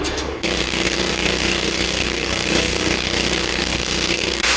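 Engine on a water tanker truck running its pump steadily, with a rattling beat. It starts abruptly a little under half a second in and cuts off suddenly near the end.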